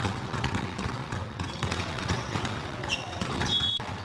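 Basketballs bouncing repeatedly on a hardwood court during shooting practice, with brief high squeaks of sneakers on the floor about three seconds in and near the end.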